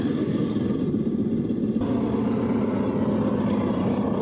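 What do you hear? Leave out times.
Truck engine sound for a scale RC off-road truck, running continuously and revving up and down.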